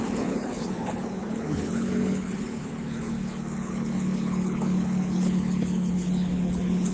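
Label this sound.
motor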